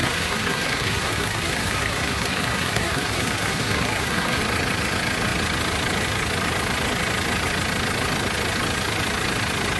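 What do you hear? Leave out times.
Helicopter in flight: steady engine and rotor noise that does not change.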